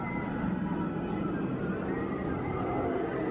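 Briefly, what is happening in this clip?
Outdoor theme-park ambience: a steady low rumble under the murmur of distant crowd voices.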